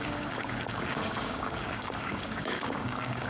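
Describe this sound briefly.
Thick, creamy curry gravy bubbling in a frying pan on the stove as it is stirred with a spatula.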